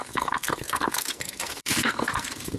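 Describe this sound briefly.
Plastic sheeting and paper crinkling and rustling as they are folded and wrapped by hand.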